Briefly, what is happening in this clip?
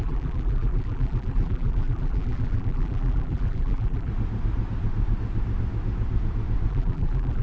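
Steady white noise for sleep, heaviest in the low end, with isochronic tones: a low tone pulsing on and off rapidly and evenly beneath the rushing noise.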